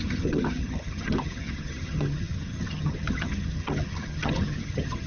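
Small water slaps knocking irregularly against a boat hull, with low wind rumble on the microphone. A low steady hum from the bow-mounted electric trolling motor fades out about half a second in.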